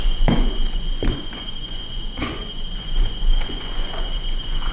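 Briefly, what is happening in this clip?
A steady insect chorus: a high, rapidly pulsing trill with a thinner steady whine beneath it. Scattered knocks and low thumps come and go.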